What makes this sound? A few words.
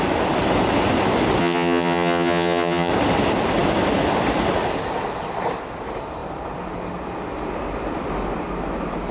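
passenger train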